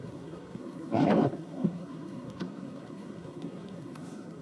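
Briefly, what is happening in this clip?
Michelin windshield wiper blade sweeping across the glass on an intermittent setting.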